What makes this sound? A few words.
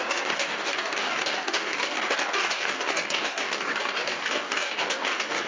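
applause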